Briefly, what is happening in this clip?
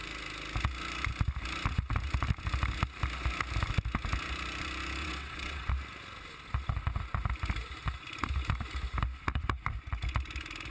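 Go-kart engine running through a lap on the track, heard from on board the kart, its pitch rising in places under acceleration. Wind buffets the microphone in repeated low rumbling surges, and many short knocks come through the chassis.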